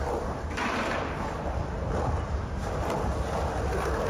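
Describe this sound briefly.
Skateboard wheels rolling and carving through a concrete bowl, the rolling noise swelling and fading in waves as the skater pumps the walls.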